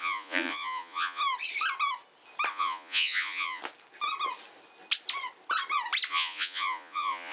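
Squeaker inside a plush dog toy squeaking in quick runs of short squeaks as dogs tug on it, with brief pauses.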